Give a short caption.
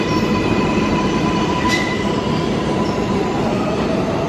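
A New York City subway train running through a station with a loud, steady rumble.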